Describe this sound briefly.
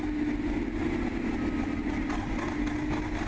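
English Electric 12CSVT V12 diesel engine of Class 37 locomotive 37175 idling steadily just after a cold start, with a steady low hum.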